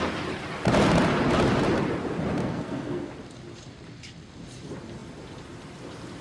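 Rain falling steadily on a wet concrete rooftop, with a sudden thunderclap about a second in that rumbles and fades over the next two seconds.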